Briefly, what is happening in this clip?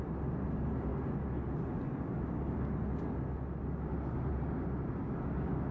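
Steady cabin noise of an Airbus A340-300 in cruise: an even, unbroken low roar of airflow and its four CFM56 engines, heard from inside the cabin.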